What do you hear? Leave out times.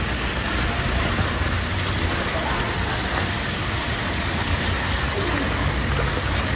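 Steady rain-like hiss of swimming-pool water pouring and splashing.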